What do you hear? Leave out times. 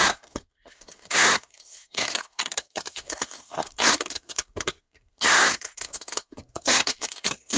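A small cardboard shipping box being packed by hand.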